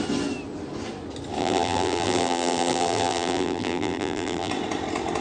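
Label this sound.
chainsaw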